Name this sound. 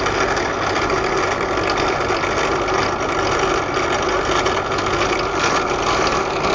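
drill press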